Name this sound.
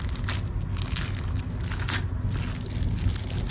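slime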